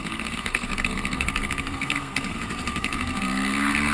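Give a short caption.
Yamaha YZ250 two-stroke dirt bike engine running under the rider, revving up and easing off as it pulls away and rides along the street.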